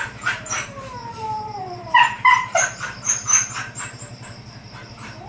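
A pet animal's cries: a long whining call falling in pitch, two short sharp cries just after, and a brief rising-then-falling call near the end, over a steady low hum.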